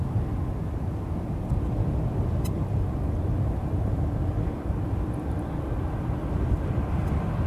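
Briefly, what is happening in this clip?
Boeing 787-8 airliner's jet engines at takeoff power through the takeoff roll, lift-off and climb-out: a steady heavy rumble that grows a little louder as the jet goes by.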